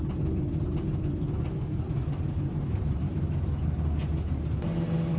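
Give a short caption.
Leyland National Mark 1 bus engine heard from inside the saloon, running steadily.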